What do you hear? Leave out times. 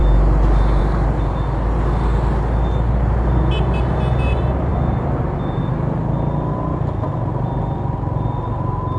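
Road traffic heard from a moving motorbike: engines running over a steady low rumble.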